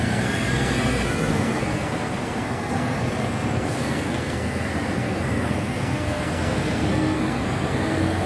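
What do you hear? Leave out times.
Street traffic on a busy city avenue.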